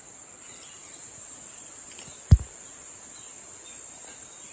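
Steady high-pitched drone of insects in jungle undergrowth, with one sharp knock about halfway through.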